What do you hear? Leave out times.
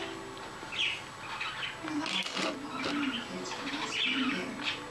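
Pet parrot chirping and squawking in short, repeated calls.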